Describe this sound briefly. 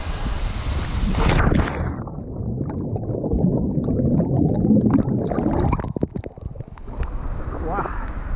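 Water rushing down an enclosed waterslide tube.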